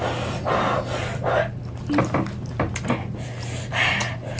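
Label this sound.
panting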